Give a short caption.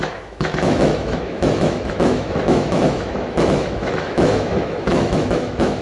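Cube Fireworks Haymaker, a 78-shot firework barrage cake, firing continuously: shot after shot of launches and aerial bursts, with dense sharp pops between them.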